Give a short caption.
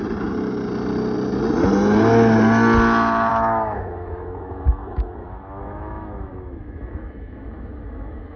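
RC aerobatic plane's motor and propeller in flight.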